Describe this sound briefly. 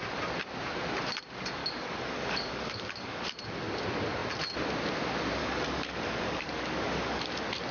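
Hilander camp cot being assembled: scattered light metallic clicks and clinks from its frame poles over a steady rushing background noise.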